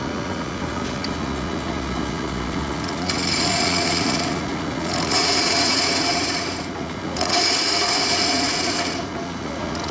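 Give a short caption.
Union Graduate wood lathe running steadily while a gouge cuts into the centre of a spinning spalted beech bowl blank.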